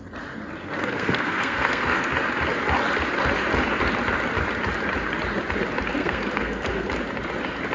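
Audience applauding, swelling about half a second in and then holding steady.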